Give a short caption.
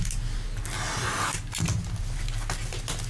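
Plastic shrink wrap on a sealed trading-card box being cut and peeled off.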